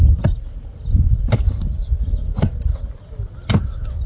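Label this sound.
impacts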